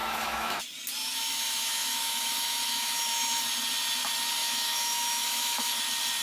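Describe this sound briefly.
Heat gun blowing steadily with a faint whine, warming electrical tape on a motorcycle wiring harness so the tape's adhesive grips.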